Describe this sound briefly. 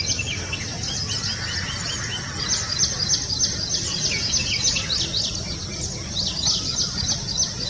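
Birds calling in repeated bursts of rapid, high chirps over a low, steady background rumble.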